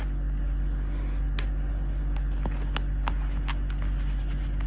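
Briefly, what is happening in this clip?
Hands handling a small quilted leather Chanel flap card holder: soft rustling with scattered small clicks and taps as items are pushed inside and the flap is pressed down, over a steady low hum.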